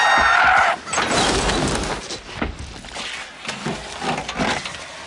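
A car horn blares steadily and cuts off about half a second in. Then come clattering and several thuds and knocks, like objects falling and being knocked about.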